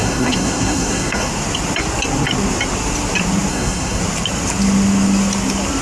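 Forks and spoons clinking and tapping against ceramic plates and bowls as people eat: scattered light, sharp clicks, several close together around one and a half to two and a half seconds in.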